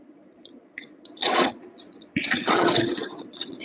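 Light handling noise of a small die-cast toy car being turned in the hands and set down on a table: a few small clicks and two short rustling scrapes, the longer one about two and a half seconds in.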